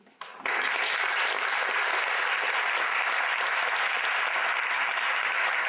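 Audience applauding, breaking out suddenly just under half a second in and continuing steadily.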